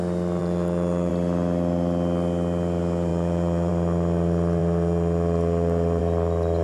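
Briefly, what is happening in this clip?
Electric radio-controlled model airplane's motor and propeller buzzing overhead in a steady hum, growing gradually louder.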